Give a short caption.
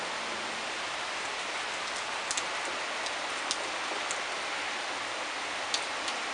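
Heavy downpour hissing steadily, with close raindrops ticking.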